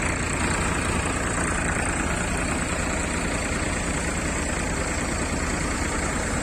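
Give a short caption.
Tractor-powered threshing machine running steadily: the Farmtrac tractor's diesel engine working under load to drive the thresher's drum and blower, with a continuous rushing of chaff being blown out.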